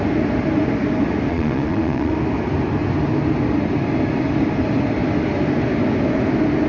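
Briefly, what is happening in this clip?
KTX-Sancheon high-speed train moving slowly alongside the platform as it pulls out, a continuous rumble of running gear and traction equipment with a steady low hum.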